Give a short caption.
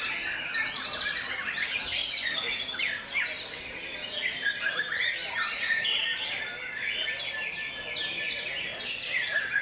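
White-rumped shamas (murai batu) singing, several birds at once: a dense, unbroken mix of varied whistled phrases, rapid trills and harsh notes.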